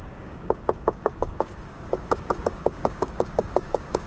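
Gloved knuckles rapping on the side of a painted wooden beehive: two quick runs of knocks, about five a second, with a short pause between them and a few more near the end. This is done to rouse a winter colony and check that the bees are alive.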